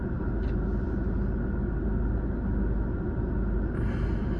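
Steady low rumble of idling vehicle engines, heard from inside a car waiting at a traffic light. A faint hiss comes in near the end.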